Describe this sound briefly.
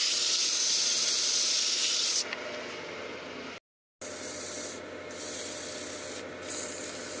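Hand-held sandpaper rubbing on a spalted birch workpiece spinning on a wood lathe: a steady hiss over the lathe's hum during the first sanding pass.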